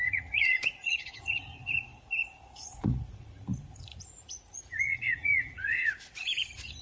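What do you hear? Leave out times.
Small birds chirping and twittering in rapid, overlapping bursts.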